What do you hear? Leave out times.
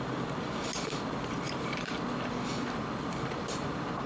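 Close-miked chewing of mouthfuls of stir-fried pork (duruchigi), with irregular short wet clicks and smacks spread through.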